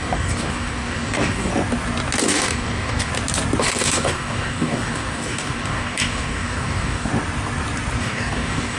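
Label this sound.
pouring water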